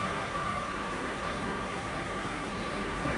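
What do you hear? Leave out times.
Steady loud din of open-die forging machinery, a drop hammer and forging manipulator working a white-hot steel billet.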